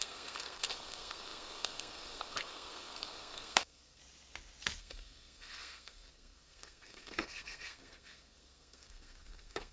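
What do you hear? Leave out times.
Pork belly frying in hot oil in a pan: a steady sizzle full of sharp pops and crackles.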